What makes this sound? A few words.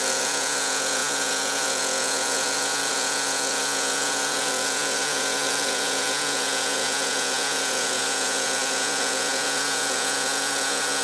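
nitro engine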